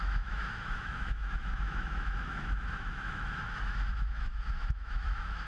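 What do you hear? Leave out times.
Steady wind rush and buffeting on the microphone of a camera carried by a downhill skier, over the hiss of skis sliding on snow.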